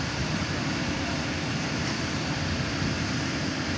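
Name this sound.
background noise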